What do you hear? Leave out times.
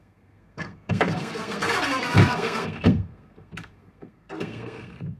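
Electric drill-driver driving screws through a flat TV wall bracket into a stud wall.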